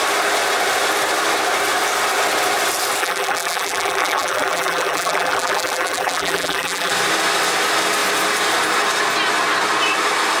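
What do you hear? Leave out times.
A machine running steadily with a continuous mechanical rattle.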